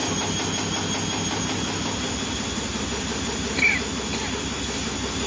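Beko WRE6512XWWE front-loading washing machine spinning with a steady, loud mechanical drone and a fast throbbing vibration. This is the heavy spin vibration the owner reports, which persists even with new shock absorbers, drum and feet. A brief high squeak comes about four seconds in.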